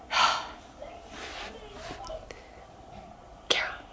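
Breathing close to the microphone: a loud breathy exhale about half a second in, a softer breath a second later, and a short sharp intake of breath near the end.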